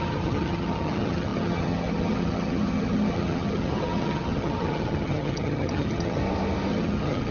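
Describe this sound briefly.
Articulated lorry (HGV) on the move: steady diesel engine drone and road rumble with a constant low hum.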